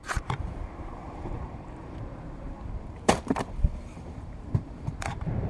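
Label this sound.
boat gear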